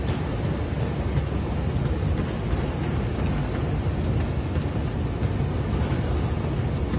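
Slat-type baggage carousel conveyor running, its overlapping slats travelling round the curve with a steady low rumble.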